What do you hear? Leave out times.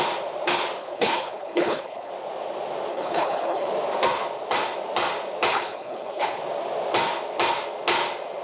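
Hammer striking wood framing at the top of a pocket-door rough opening.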